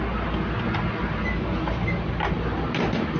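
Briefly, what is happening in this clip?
Screwdriver work on a finned viscous radiator fan clutch.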